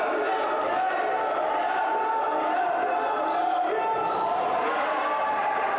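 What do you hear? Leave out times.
Many overlapping voices talking at once in a school gym, with basketballs bouncing on the hardwood floor.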